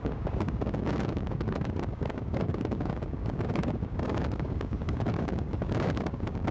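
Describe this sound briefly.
Wind buffeting the microphone of a camera riding in a moving vehicle: a steady rush with rapid gusty bursts, over the vehicle's road noise.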